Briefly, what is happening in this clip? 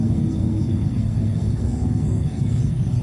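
Outdoor field ambience: a steady low rumble with faint, rhythmic insect chirping high above it.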